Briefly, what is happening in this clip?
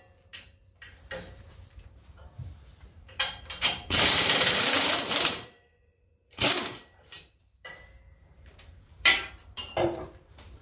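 Pneumatic impact wrench hammering in bursts as it undoes the bolts holding the tractor's brush guard.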